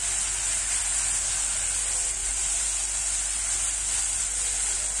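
Ground onion paste and whole spices frying in hot oil in a kadhai: a steady sizzle as the onions are stirred and browned to a light golden colour.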